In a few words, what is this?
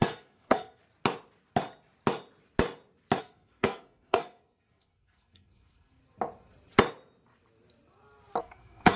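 hammer and drill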